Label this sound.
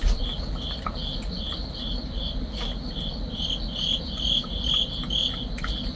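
cricket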